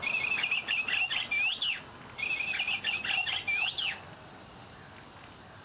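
Toy singing bird cage playing a recorded chirping birdsong: the same warbling phrase twice, each nearly two seconds long, then it stops.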